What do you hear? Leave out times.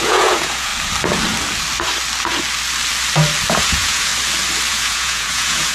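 Swiss chard sizzling in hot oil in a frying pan, with a utensil stirring it and knocking against the pan now and then in sharp clicks.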